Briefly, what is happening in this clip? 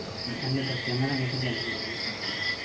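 Insects chirping: a steady, fast-pulsing high trill, with a slower, lower chirping beneath it.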